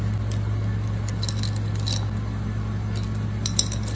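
Scattered small clicks and clinks from a glass jar with pearls inside being handled and turned, over a steady low hum.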